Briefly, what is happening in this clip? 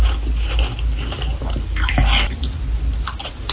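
Freezer frost being bitten and chewed, many crisp crunches in quick succession.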